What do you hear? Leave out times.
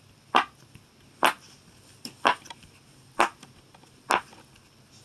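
Silicone pop-it fidget toy's bubbles pressed through one at a time with a finger.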